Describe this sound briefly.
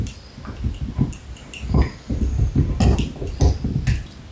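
A beagle gnawing on a dog chew: irregular soft crunches and clicks of teeth on the chew.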